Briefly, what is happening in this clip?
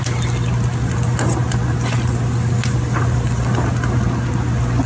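Small twig-and-stick kindling fire catching and crackling, with a few sharp pops from the burning wood.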